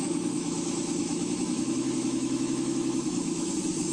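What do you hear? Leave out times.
Nissan RB25DET Series 2 turbocharged 2.5-litre straight-six on its stock turbo, started for the first time after the swap.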